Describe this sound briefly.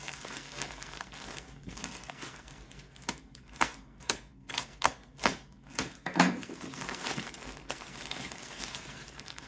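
A plastic mailer bag and brown paper wrapping being torn open and crumpled by hand.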